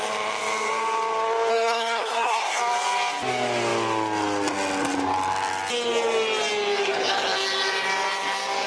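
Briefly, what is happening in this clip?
MotoGP racing motorcycle engines at race pace, their note falling and rising again and again as the bikes brake, shift and accelerate through corners.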